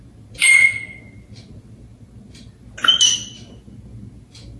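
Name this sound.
parrot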